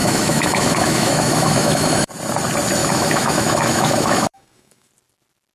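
Rice and water boiling hard in a wide stainless steel pan, a steady bubbling with small scattered pops. The sound drops out for an instant about two seconds in, resumes, and cuts off abruptly about four and a half seconds in.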